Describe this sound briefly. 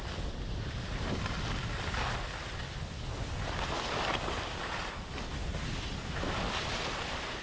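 Wind buffeting the microphone of a camera carried by a downhill skier.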